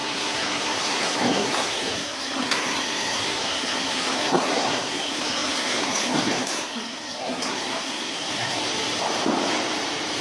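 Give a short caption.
Steel sheet cut-to-length line running: steady machine noise from the line.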